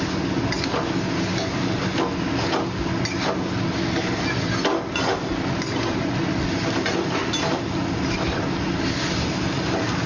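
Long metal spatula stirring and scraping a chickpea and mashed-potato mixture frying in oil in a steel wok, with a steady sizzle and irregular clinks of the spatula against the pan. A steady low hum runs underneath.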